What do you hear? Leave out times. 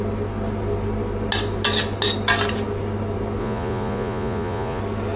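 Metal spoon clinking against a small saucepan and the plate while creamed cabbage is spooned out.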